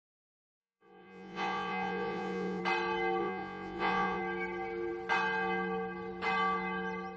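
A large church bell tolling slowly: about five strikes at an even pace, each ringing on into the next. It starts about half a second in and fades away near the end.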